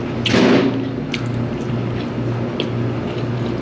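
Two people eating at a table with chopsticks: a brief loud sound about half a second in, then a few faint clicks over a steady low hum.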